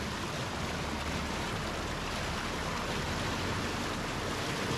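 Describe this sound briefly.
Fast-flowing river rushing and churning over rocks and rapids, a loud, steady noise of moving water close to the microphone.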